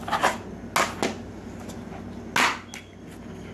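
Plastic DVD case handled on a tile floor: a few clicks and knocks, then one loud snap about two and a half seconds in as the case is pulled open.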